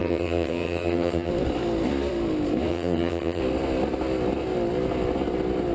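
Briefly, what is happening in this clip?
Off-road motorcycle engine running under way, close to the microphone, its pitch rising and falling continually as the throttle is opened and eased.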